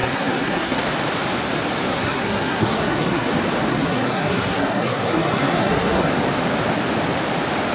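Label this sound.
surf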